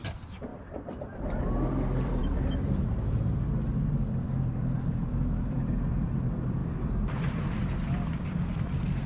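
Sea-Doo personal watercraft engine idling close by, a steady low hum that comes in about one and a half seconds in; a hiss joins it near the end.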